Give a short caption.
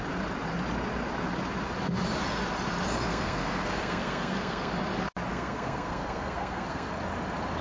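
Flatbed tow truck's engine running steadily while a crashed car is pulled up onto its tilted bed.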